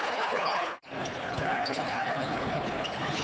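Arena game sound of a basketball game: a ball bouncing on the hardwood court over the steady noise of the crowd. The sound drops out for an instant about a third of the way in.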